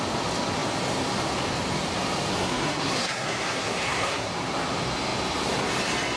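Mechanical three-roll plate rolling machine running, its motor, gearbox and rolls giving a steady mechanical rumble with a faint metallic squeal. A single sharp metallic click comes about three seconds in.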